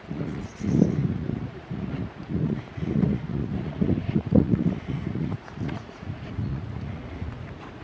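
Footsteps on a tarmac road and wind buffeting the microphone while walking uphill, a low thud or gust about twice a second at first, settling into a steadier low rumble in the second half.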